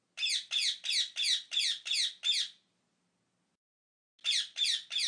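Rose-ringed parakeet giving shrill, harsh screeching calls, about three a second: a run of seven, then after a pause of about a second and a half, three more.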